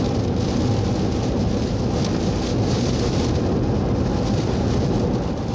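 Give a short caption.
Gale-force storm wind buffeting the microphone.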